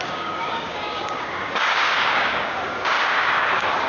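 Two firecracker bangs about a second and a half apart, each followed by a long echo, with a few fainter pops of firecrackers further off.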